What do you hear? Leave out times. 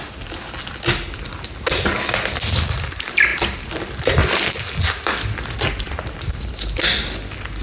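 Slime mixed with foam beads and sprinkles being squished and kneaded by hand: irregular sharp pops and squelches with crinkly crunching between them.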